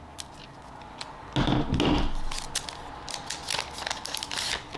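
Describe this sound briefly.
Foil trading-card booster pack wrapper crinkling as it is handled and opened.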